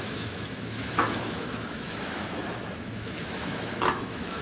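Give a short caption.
Fish sizzling on a portable propane grill, a steady hiss broken by three light clicks of a knife against the grill.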